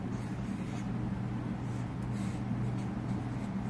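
Marker pen drawing on paper: faint, scattered scratchy strokes over a steady low hum.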